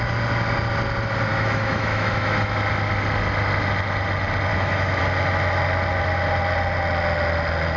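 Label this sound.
motorcycle engine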